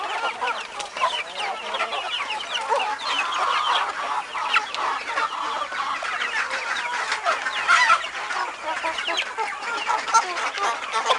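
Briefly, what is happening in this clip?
A large flock of village chickens (ayam kampung) clucking all at once, many overlapping calls as the birds crowd excitedly around the feed.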